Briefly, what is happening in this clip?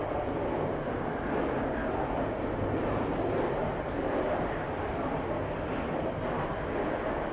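Freight train of high-sided box wagons rolling past close by: a loud, steady rumble of steel wheels on the rails that keeps on without a break.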